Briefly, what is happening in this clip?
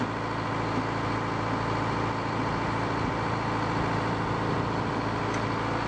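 The engine driving an old Frick circular sawmill runs at a steady speed with the big circular blade spinning free, no wood being cut.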